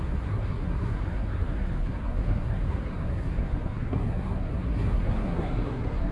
Jinzhou St., Zhongshan Dist. - walking in the Street
walking in the Street, Traffic Sound, From the park to the MRT station, Binaural recordings, ( Keep the volume slightly larger opening )Zoom H4n+ Soundman OKM II
Zhongshan District, Taipei City, Taiwan, 15 February